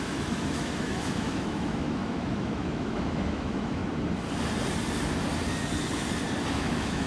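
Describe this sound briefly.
JR East E926 East-i Shinkansen inspection train running slowly into the station platform: a steady low rumble that holds throughout.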